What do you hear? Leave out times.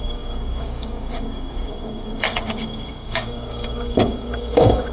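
A 1/2 inch bowl gouge and its sharpening jig being handled and set against a wooden setting block: a handful of sharp metal clicks and knocks.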